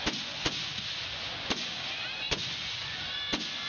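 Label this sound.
fireworks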